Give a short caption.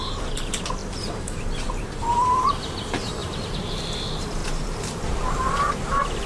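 Honeybees buzzing steadily around their hives, with scattered sharp clicks of pruning shears snipping grape bunches from the vine.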